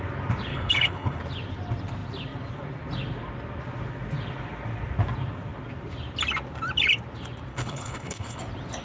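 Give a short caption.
Pet budgerigars chirping.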